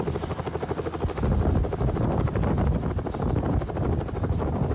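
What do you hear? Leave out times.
Helicopter idling on the ground at close range, its main rotor turning with a rapid, steady chop over the engine noise.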